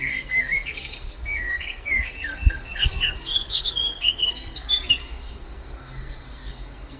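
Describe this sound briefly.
A songbird singing outdoors.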